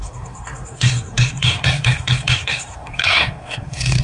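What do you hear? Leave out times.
Spoon scraping and dabbing thick black acrylic paint across a wood panel.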